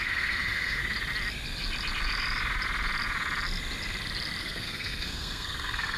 Frogs and cicadas orchestra at mid night. Recorded with Zoom H1 stereo recorder.
Coomba Park NSW, Australia